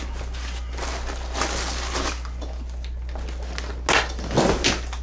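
Nylon tripod carrying bag rustling and crinkling as a tripod is drawn out of it, with a sharp knock about three and a half seconds in, followed by a few more scuffs.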